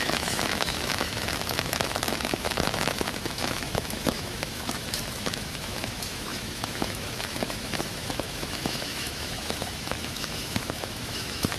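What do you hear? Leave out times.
Heavy rain falling steadily: a dense, even hiss with many close drops ticking.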